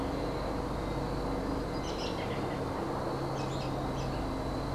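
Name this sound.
light aircraft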